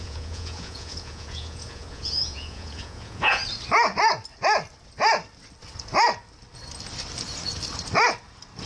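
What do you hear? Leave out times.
A dog barking.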